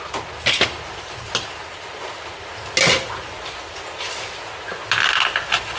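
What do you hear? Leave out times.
Washing machine gearbox and pulley parts being handled and set down by hand. Scattered clinks and knocks of hard parts.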